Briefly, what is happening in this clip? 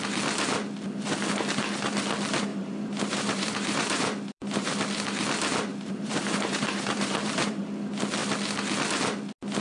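Rapid, dense crackling clicks over a steady low hum.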